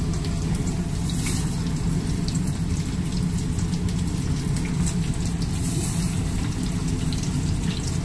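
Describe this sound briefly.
Chicken karaage deep-frying in a pan of oil at about 180 °C: a steady sizzle and crackle over a steady low hum.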